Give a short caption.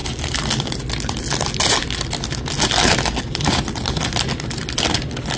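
Foil wrapper of a Topps baseball card pack being torn open and peeled apart by hand, crinkling in a dense run of crackles.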